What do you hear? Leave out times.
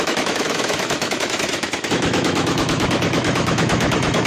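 AK-47-type assault rifles (AK-47 / AMD-65, 7.62×39 mm) firing long bursts of fully automatic fire, shots running together in a rapid, near-continuous rattle.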